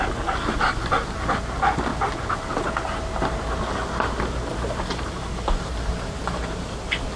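A young German shepherd panting rapidly as it works a scent track on lead, with footsteps and a few sharp knocks.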